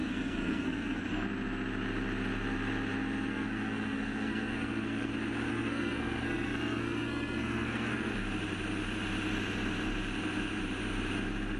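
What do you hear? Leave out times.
Performance boat's Mercury Racing outboard running steadily at speed, its engine drone over rushing water and wind.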